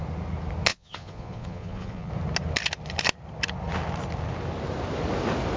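A single sharp shot from a silenced .22 BSA Superten air rifle about a second in, then a quick run of clicks and knocks a couple of seconds later. Gusty wind on the microphone grows louder near the end.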